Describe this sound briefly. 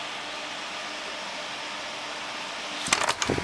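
Scythe Slipstream case fan running at 1900 RPM, a steady rush of air with a faint hum, a loud fan for its size.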